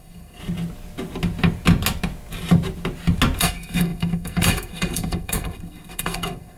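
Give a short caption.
The can-opener hook of a Ninja Outdoorsman 11-in-1 stainless steel credit-card multi tool being levered and cut around the lid of a steel tin can.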